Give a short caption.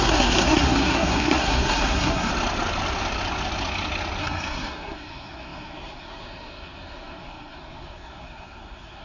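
BR Class 37 diesel locomotives and their English Electric V12 engines running as the test train passes.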